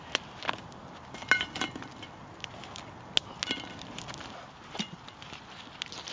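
Burning coals and embers being set on a cast-iron Dutch oven lid: scattered sharp clicks and knocks with a few brief metallic clinks, over a faint campfire crackle.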